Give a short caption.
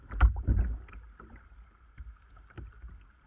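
Kayak moving through river riffles, heard from the deck: water splashing and slapping against the hull with irregular splashes and knocks, coming in bursts with quieter stretches between.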